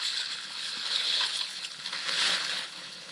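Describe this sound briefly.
Snowboard sliding and carving through powder snow: a hissing scrape that swells and fades with the turns.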